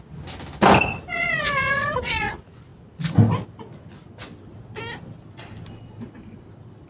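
A stray cat meows once, a long wavering meow lasting about a second, right after a sharp knock. A dull thump follows, then a few light taps and clicks as the cats crowd the feeding plate.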